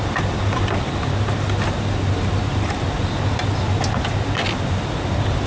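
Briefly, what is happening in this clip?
Scattered light metallic clicks and taps as metal bimini top bows and their jaw-slide fittings are handled and fitted together, over a steady low hum.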